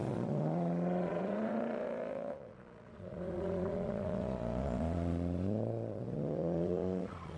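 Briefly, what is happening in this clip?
Modified performance cars accelerating hard one after another, each engine revving up steeply and dropping sharply at every gear change.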